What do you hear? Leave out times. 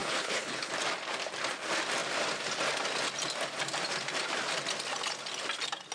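Lump charcoal poured from a bag into a kamado grill's firebox: a dense, continuous clatter of many pieces landing on the old coals.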